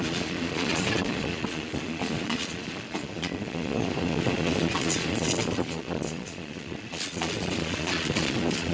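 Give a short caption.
Passenger train carriage running at speed, heard through its open window: a steady heavy rumble with wheels clicking over the rail joints.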